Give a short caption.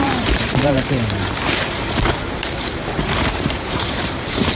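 Dry brush and grass rustling, with scattered snapping twigs and footfalls, as several people scramble up a steep overgrown slope hauling a person.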